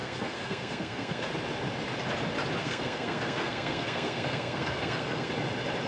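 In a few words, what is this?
freight train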